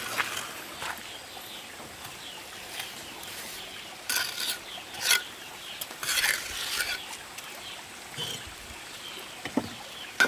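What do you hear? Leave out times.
Steel bricklaying trowel scraping and spreading wet cement mortar on brickwork, in irregular short scrapes, with a few sharp taps as bricks are set and knocked into place.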